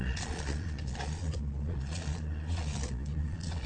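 Hairbrush being pulled through a wig's long curly hair: a few faint brushing rustles over a low steady hum.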